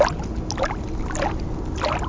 Recordinf of the very small waves of the Seine river in Aizier, in a bucolic place.
Aizier, France